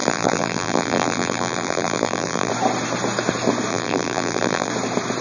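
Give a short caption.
Cloth rustling against the phone's microphone.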